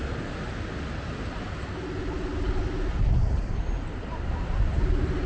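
Seaside ambience of small waves washing on a sandy beach, with wind gusting on the microphone from about halfway through. A short low tone sounds about every three seconds, lasting about a second each time.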